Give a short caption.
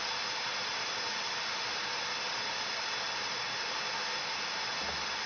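Stovetop whistling kettle at the boil: a steady, breathy whistle at a constant pitch over the hiss of escaping steam. It cuts in suddenly.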